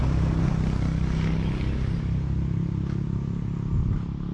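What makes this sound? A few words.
vehicle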